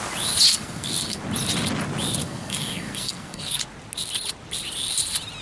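A quick run of wet, squeaky smacks and drips, each a short click with a little squeak, over a low rushing hiss.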